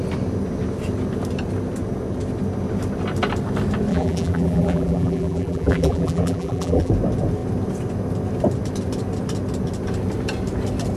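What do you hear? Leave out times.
Eurostar high-speed train running along the track, heard from inside the carriage: a steady low rumble with a hum.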